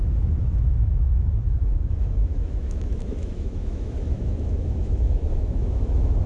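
Wind buffeting the microphone, steady and heavy, over ocean surf washing onto the beach.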